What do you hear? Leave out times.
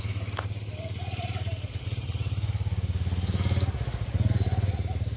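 A steady low motor rumble, like an engine running.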